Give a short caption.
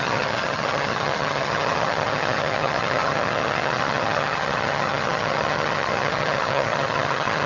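Scania R580's V8 diesel engine running at a steady low rumble.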